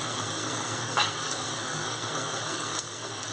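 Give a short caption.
Oil sizzling steadily in an aluminium kadai as strips of steamed taro stem are tipped onto potato strips frying in it.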